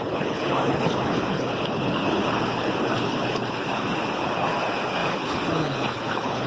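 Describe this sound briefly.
Whitewater rapids rushing steadily, a constant wash of churning river water.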